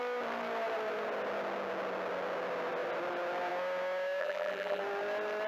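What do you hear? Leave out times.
Four-cylinder Mini-Stock race car engine heard from inside the car at racing speed.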